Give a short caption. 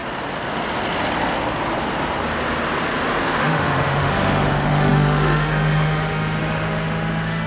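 Road traffic.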